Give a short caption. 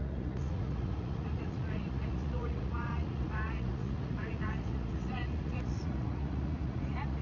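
Steady cabin noise of an Airbus A220 in flight: an even, low rush of engine and airflow noise heard from a passenger seat.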